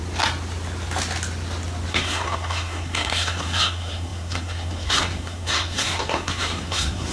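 Pages of a picture book being turned and handled: two sharp clicks, about half a second and one and a half seconds in, then a run of faint paper rustles and soft taps.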